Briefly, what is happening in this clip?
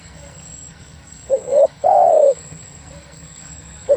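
Spotted dove cooing.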